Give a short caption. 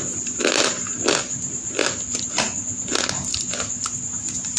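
Hard, half-roasted grey clay being bitten and chewed: irregular sharp cracks and crunches.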